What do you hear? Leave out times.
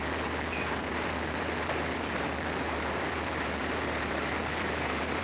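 Diesel locomotive engine idling steadily, a loud even rumble with a low hum.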